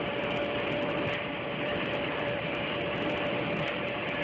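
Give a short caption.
Vertical automatic glass sandblasting machine running: a loud, steady rushing hiss with a constant droning tone under it and scattered sharp ticks.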